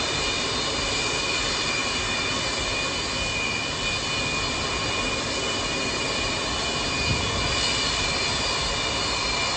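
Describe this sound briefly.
Antonov An-124-100's four Progress D-18T turbofan engines running at taxi power: a steady high turbine whine of several tones over a constant rushing roar.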